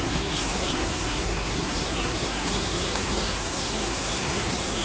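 Forest ambience: small birds chirping over a steady outdoor background hiss.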